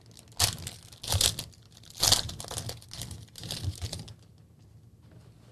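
Foil wrapper of a basketball card pack being torn open and crinkled: a few short rips and crinkles, stopping about three and a half seconds in.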